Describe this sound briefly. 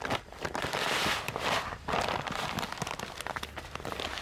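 A large paper sack crinkles and rustles as it is handled.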